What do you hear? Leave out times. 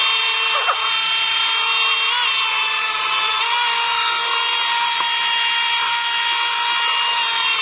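Stick blender motor running steadily with a whine while blending soap batter in a stainless steel pot.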